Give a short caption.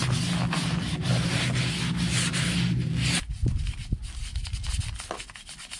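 Wash mitt scrubbing the rim and spokes of a wet, soapy spoked motorcycle wheel.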